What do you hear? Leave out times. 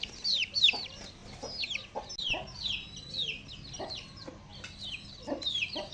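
Chicks peeping without pause, a dense run of short, high, falling chirps, over hens and roosters clucking lower down.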